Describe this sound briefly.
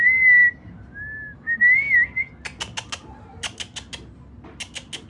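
A person whistling.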